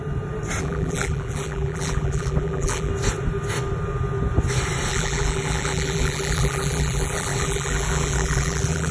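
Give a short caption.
Automatic laser welding station at work.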